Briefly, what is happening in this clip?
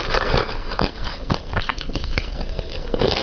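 Close-miked crunching and chewing of shaved ice dusted with matcha and milk powder.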